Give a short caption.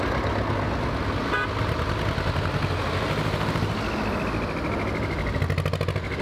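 Old tractor engines, among them Dutra tractors, running as one tractor after another drives past in a slow procession, a steady low engine rumble with pitch that shifts as each one passes.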